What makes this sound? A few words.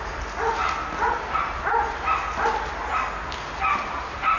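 dog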